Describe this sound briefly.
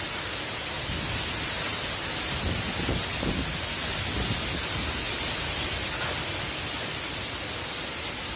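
Cyclone-force wind and heavy rain: a steady hiss of driven rain.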